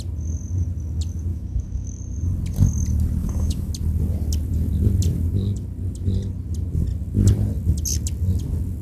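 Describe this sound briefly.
Several hummingbirds hovering and feeding at a feeder: a low hum of wingbeats with many short, sharp chip calls throughout.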